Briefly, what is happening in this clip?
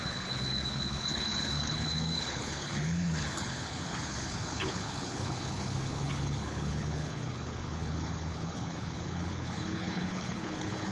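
Road traffic with vehicle engines running and passing, and car horns tooting several times.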